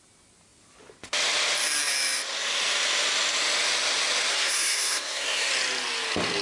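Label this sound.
belt grinder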